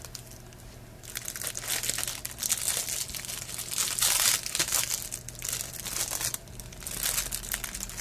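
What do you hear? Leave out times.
Plastic wrapper of a Twinkie crinkling as it is handled and pulled open, in three long bouts of rustling with short quieter gaps between them.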